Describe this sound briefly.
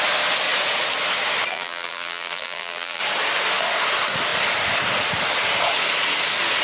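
Sliced pumpkin sizzling steadily in hot oil in a metal pot, stirred and turned with a metal spoon, with a few short scrapes of the spoon against the pot.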